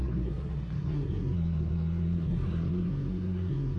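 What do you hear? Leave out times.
Suzuki Hayabusa's inline-four engine running at low road speed.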